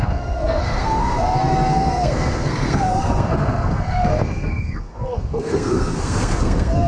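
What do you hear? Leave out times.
Heavy wind buffeting the microphone as a swinging amusement-park thrill ride carries the riders through the air. Riders' drawn-out yells and screams come over it again and again.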